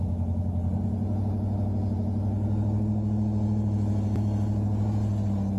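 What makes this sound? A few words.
buggy engine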